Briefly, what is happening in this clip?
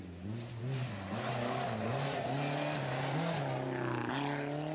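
Rally car engines revving hard on a gravel stage, the pitch swinging up and down with throttle and gear changes.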